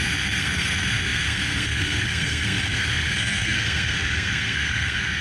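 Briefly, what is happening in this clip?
Cruiser motorcycle engine running steadily at road speed.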